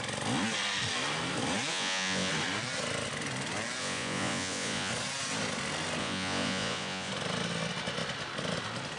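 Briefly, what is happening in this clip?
Two-stroke enduro motorcycle engine revving hard and unevenly, its pitch repeatedly rising and falling with bursts of throttle.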